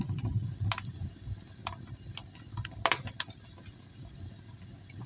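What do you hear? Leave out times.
Wood fire crackling: irregular sharp pops and snaps from the burning wood.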